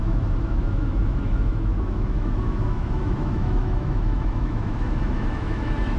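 A car driving, heard from inside through a dashcam: a steady low rumble of engine and road noise.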